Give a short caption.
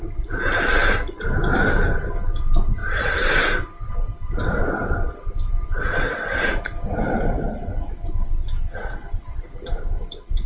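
Computer mouse clicking repeatedly, with soft breathy noises close to the microphone in between.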